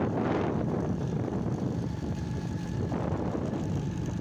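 Small motorcycle engine running steadily at road speed, with wind rushing over the microphone.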